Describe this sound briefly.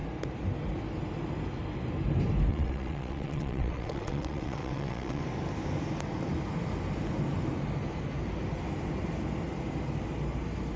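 Road noise heard inside a moving car: steady tyre and engine rumble on a rough city road with tram rails.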